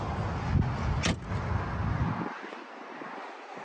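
A dull thump and then a sharp click about a second in, from handling the bow anchor-locker hatch under the boarding ladder. A low rumble of handling noise on the microphone stops about halfway through.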